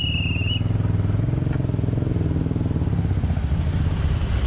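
Yamaha Cygnus Ray-ZR scooter engine running while the scooter is ridden slowly, its pitch rising a little midway and then settling. A short, steady high-pitched tone sounds once right at the start.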